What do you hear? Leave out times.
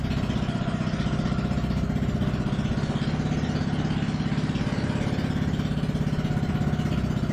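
Outrigger bangka boat's engine running steadily at a constant speed, loud and even, with a rapid, regular pulsing throb.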